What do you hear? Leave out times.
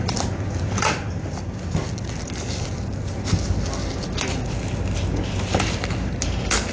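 Plastic shrink-wrap being crinkled and torn off a cardboard box by hand, in irregular sharp crackles with a few louder snaps.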